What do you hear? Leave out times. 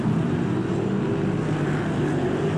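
Several BriSCA F1 stock cars' V8 engines running at racing speed together, a dense overlapping engine drone whose pitch keeps rising and falling as the cars lap.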